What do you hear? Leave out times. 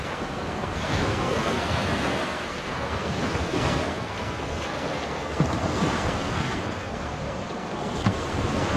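Waves washing on a shore, with wind buffeting the microphone in a low rumble; the rushing noise swells and eases gently.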